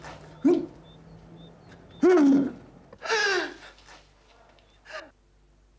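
A woman sobbing: about five separate falling cries with gasping breaths between them, the loudest about two seconds in. The crying fades out shortly before the end.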